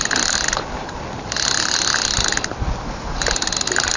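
Fly reel's click-and-pawl ratchet clicking rapidly in three spells as line is wound in while a hooked trout is played.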